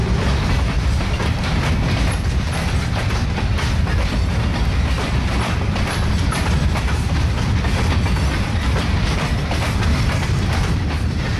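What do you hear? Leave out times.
Freight train cars rolling past close by on jointed rail. A steady heavy rumble is broken by the clickety-clack of steel wheels striking the rail joints.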